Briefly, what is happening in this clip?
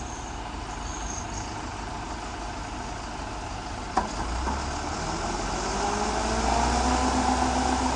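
Concrete mixer pump machine running.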